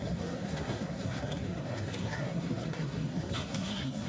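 A vehicle engine running steadily as it drives along, a continuous low rumble with traffic around it.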